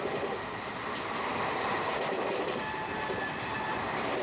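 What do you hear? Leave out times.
ICF passenger coach running at speed: a steady rumble of wheels on rail with clickety-clack over the rail joints and wind noise from the open doorway.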